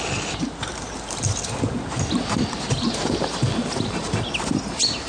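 A horse's hooves thudding on the sand arena as it moves around on the lunge, with two short sharp clicks near the end.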